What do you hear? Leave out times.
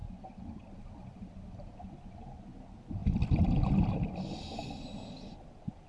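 Scuba diver breathing through a regulator underwater.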